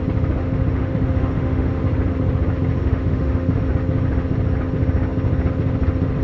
Sound effects > Other mechanisms, engines, machines
250817 090532 PH Ferryboat engine
Ferryboat engine at its cruise speed. Recorded between Calapan city and Batangas city (Philippines), in August 2025, with a Zoom H5studio (built-in XY microphones).
ambience, atmosphere, boat, container-ship, diesel, engine, ferry, ferryboat, field-recording, loud, machine, machinery, mechanism, motor, motorboat, noise, noisy, Philippines, seaman, seamen, ship, tanker